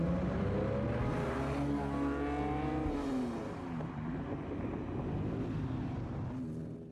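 Lamborghini Diablo VT's V12 engine accelerating past, its pitch climbing for about three seconds and then dropping as the car pulls away. The sound cuts off suddenly near the end.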